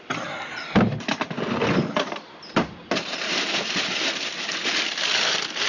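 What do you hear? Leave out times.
Gear being handled: sharp knocks and clatter, with long stretches of loud rustling.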